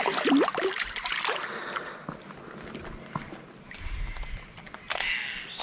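Water splashing and sloshing as a hooked Murray cod thrashes at the surface while it is played in to the bank, with a sharp knock about five seconds in.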